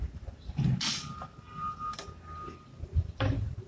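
Ballpoint pen drawing a circle on paper, faint, with a few short clicks and knocks. The loudest comes about a second in and is followed by a faint ringing tone lasting about two seconds.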